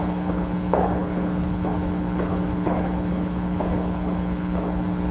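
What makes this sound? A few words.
footsteps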